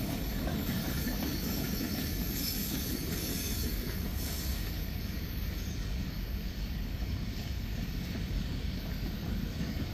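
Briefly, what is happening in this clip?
Freight train cars rolling steadily past: steel wheels running on the rails, a constant, loud, low rumble.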